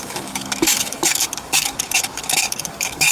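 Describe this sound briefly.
Wooden spatula scraping and knocking food out of metal pans onto a wooden plate: bursts of quick clacks and scrapes.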